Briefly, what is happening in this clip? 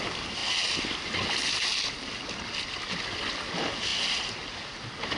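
Water rushing and splashing against the hull of a boat moving through choppy waves, with several louder surges of spray.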